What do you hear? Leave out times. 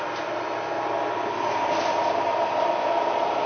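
Cooling fans of a Kelant Combat S500 resin 3D printer running.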